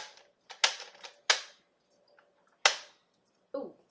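A series of about five sharp plastic clacks, unevenly spaced, from a Nerf Stockade foam-dart blaster being handled and swung about.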